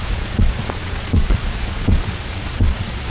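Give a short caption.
A dog's heartbeat, amplified.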